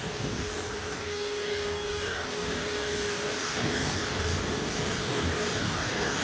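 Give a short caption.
2007 Ford diesel pickup pulling a sled at full throttle: a loud, steady engine drone that grows louder and brighter as the truck comes closer.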